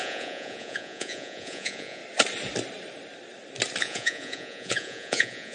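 Badminton rally: a shuttlecock struck sharply by rackets, a few cracks spaced a second or less apart in the second half, over the steady murmur of the sports hall.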